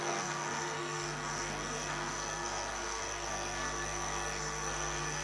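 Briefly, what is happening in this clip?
Steady electrical hum made of several constant tones, at a low level.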